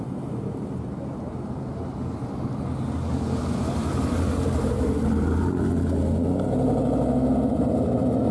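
Two drag cars' engines running at the starting line, getting louder from about three and a half seconds in as they are revved for the launch.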